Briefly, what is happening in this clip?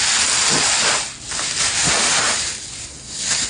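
Loose rice grain being scooped by hand into woven plastic sacks.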